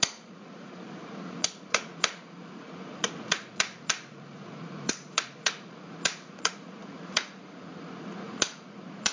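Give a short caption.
Farrier's hammer striking metal in sharp, short blows, in irregular runs of two to four, with pauses between.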